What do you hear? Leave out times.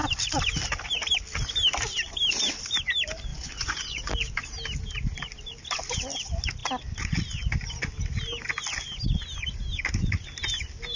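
Country chickens, hens and chicks, clucking and peeping as they peck grain from a feeding basin: a steady stream of short, high, falling peeps over the hens' clucks. Bursts of low rumble come and go.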